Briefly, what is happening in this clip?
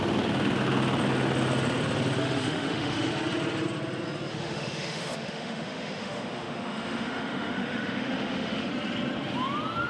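Noisy night street ambience with a steady low drone.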